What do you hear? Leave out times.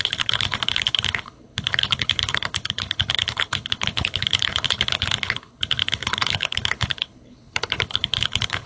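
Continuous fast typing on a Monstargear XO K80 aluminium gasket-mount keyboard fitted with lubed Wuque Studio OA switches and GMK Wob keycaps: a dense run of keystroke clacks, broken by a few brief pauses.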